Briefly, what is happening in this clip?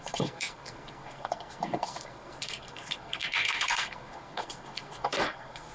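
A stack of Bowman Draft baseball cards being flipped through by hand: irregular sharp clicks and slaps of card stock, with a few short riffling bursts as several cards slide past at once.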